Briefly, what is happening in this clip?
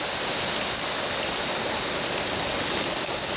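Steady rush of falling water nearby.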